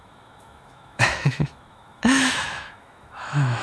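A man's soft breathy chuckles and sighs: three short exhalations, the first about a second in.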